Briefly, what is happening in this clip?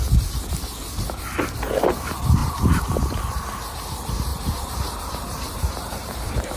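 A cloth and a foam pad rubbing over car paint by hand: irregular, soft swishing strokes.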